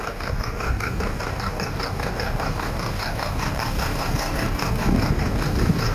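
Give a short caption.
A 1996 MAN truck's diesel engine idling steadily.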